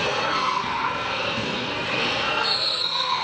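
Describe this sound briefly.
Gymnasium crowd noise at a basketball game with a ball being dribbled on the hardwood.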